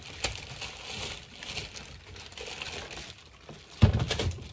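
Clear plastic packaging bag crinkling and rustling as it is handled and pulled off a high chair, then a few heavy thumps about four seconds in.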